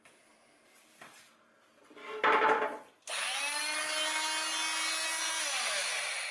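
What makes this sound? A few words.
multi-tool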